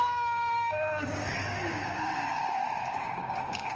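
Horror show soundtrack: a shrill held voice-like note for about a second, then a long harsh screech.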